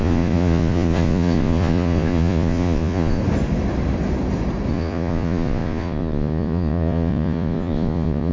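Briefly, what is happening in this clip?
Freight train cars rolling past in a steady rumble, their wheels clicking over the rail joints.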